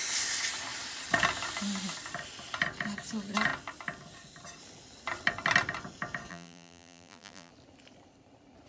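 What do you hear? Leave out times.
Prickly pear cactus pads sizzling in a hot frying pan, with sharp clicks and knocks of a utensil moving the pieces.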